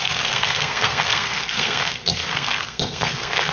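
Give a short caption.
Gloved hand mixing wet kimchi filling of shredded radish, scallions and chili-flake seasoning in a stainless steel bowl.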